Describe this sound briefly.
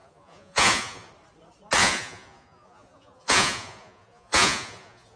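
Handgun shots fired in a practical shooting stage: six single sharp reports, irregularly spaced.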